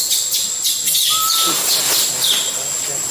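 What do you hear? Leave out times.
Forest insects buzzing at a steady high pitch.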